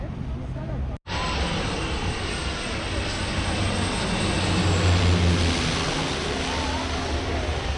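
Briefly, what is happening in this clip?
Private jet passing low overhead on its landing approach: loud, continuous engine noise whose pitch sweeps as the aircraft goes over.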